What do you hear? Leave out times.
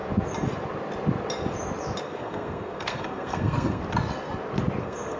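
Light clicks and taps with a few soft thumps over a steady background hum, as chopped nuts are sprinkled by hand over kheer in a glass bowl.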